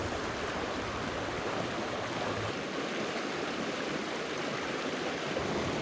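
Rocky mountain stream rushing over boulders and small rapids: a steady, unbroken wash of water.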